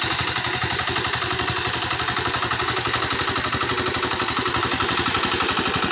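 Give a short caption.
Hand tractor's small single-cylinder engine running steadily under load while it pulls through wet paddy mud, a fast even chugging that grows gradually louder as the tractor comes closer.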